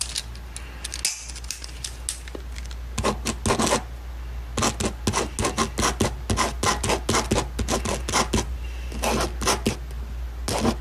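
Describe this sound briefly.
Ballpoint pen writing on paper: quick scratching strokes and small ticks in bursts, with short pauses between them.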